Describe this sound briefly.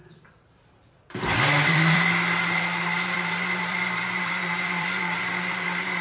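Electric mixer-grinder wet-grinding soaked moong dal and rice with water into batter.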